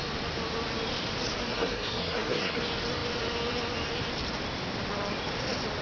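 Honey bees buzzing around the entrance holes of a bait hive, a wavering hum that fades away about four and a half seconds in.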